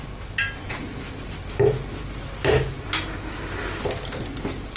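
Lever-arm hand riveter setting closed-end blind rivets in an aluminium panel: a handful of sharp metallic clicks and snaps as the tool works, the loudest about two and a half seconds in.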